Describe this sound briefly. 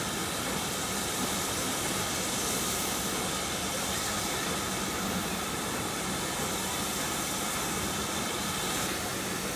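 Steam locomotive hissing steadily at a distance, a continuous even hiss with no chuffs or whistle.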